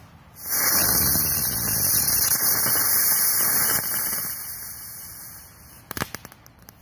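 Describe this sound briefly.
Komet 'Osa' firecracker.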